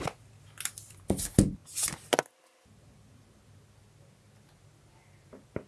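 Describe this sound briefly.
A smartphone's boxed accessories and packaging handled up close: scattered clicks, taps and short rustles of plastic and cardboard.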